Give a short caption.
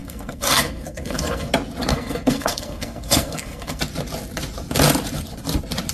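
Cardboard box being opened and handled: flaps pulled open and packaging moved about, with scattered rustles and scrapes and several sharp cardboard clicks and snaps.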